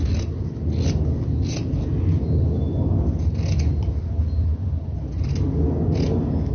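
Scissors cutting through fabric scraps along a marked line: a string of separate snips, irregularly spaced, over a steady low hum.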